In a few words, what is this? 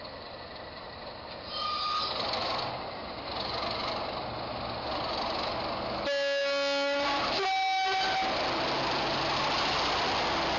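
diesel locomotive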